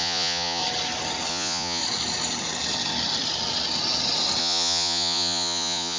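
Twin-screw snack food extruder running as it pushes out twisted strands of puffed dough: a steady mechanical din with a high whine that drifts slightly up and down in pitch.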